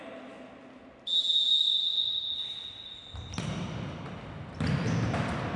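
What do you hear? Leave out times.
Futsal in an indoor hall.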